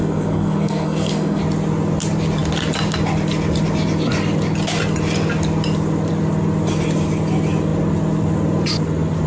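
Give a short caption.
Scattered small clicks and cracks of steamed lobster and crab shell being broken and picked apart by hand, with light clinks of a fork and plates, over a steady low hum.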